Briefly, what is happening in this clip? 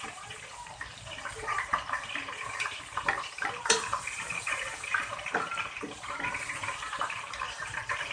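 Chopped onion, garlic and ginger sizzling in oil in a stainless steel frying pan, stirred with a wooden spatula that scrapes and taps against the pan.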